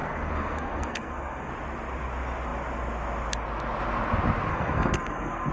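Street traffic on a city road: a steady hum of passing cars with a low rumble that eases a little past three and a half seconds in, and a few faint clicks.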